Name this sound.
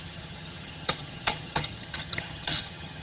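computer keyboard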